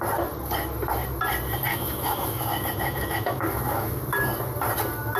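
Wooden spatula scraping and knocking in a non-stick kadai as scrambled eggs are stirred and broken up, in irregular strokes. A steady low hum runs underneath.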